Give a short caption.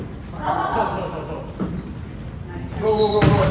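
Indoor volleyball rally in an echoing gymnasium: sharp smacks of the ball being served, passed and hit, with short high sneaker squeaks on the wooden floor.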